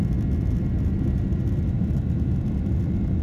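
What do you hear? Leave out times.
Boeing 767 jet engines at takeoff power heard from inside the cabin during the takeoff roll and climb-out: a loud, steady deep rumble with a faint whine above it.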